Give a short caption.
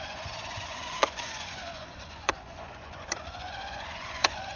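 Electric motor of a 1994 Radio Shack Rock Crusher RC truck whining as it drives, the pitch rising and falling as it speeds up and slows.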